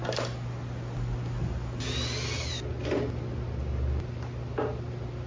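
Cabinet-assembly work sounds over a steady low hum: three separate knocks a second or two apart, with a short whine in between that rises and falls in pitch.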